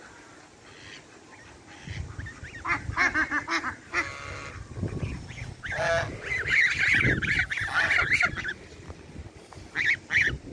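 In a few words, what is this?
goose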